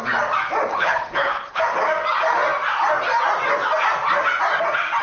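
Caged Shih Tzus barking and yipping continuously, several dogs calling over one another.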